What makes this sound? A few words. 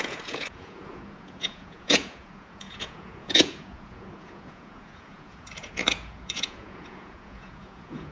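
deburring tool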